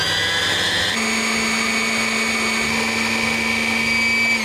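Singer 4411 Heavy Duty sewing machine's electric motor running to wind thread onto a bobbin. It whines up to speed, runs steadily, and winds down near the end.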